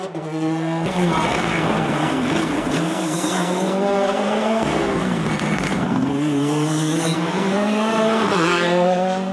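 Ford Fiesta rally car's engine revving hard through a bend. Its pitch climbs, drops sharply on gear changes or braking about halfway through and again near the end, then rises again.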